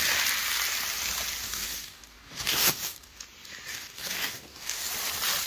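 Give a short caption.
Foam packing wrap crinkling and rustling as a heavy Blu-ray player is shifted about on it.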